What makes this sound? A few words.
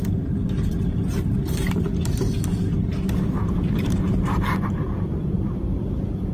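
plastic bag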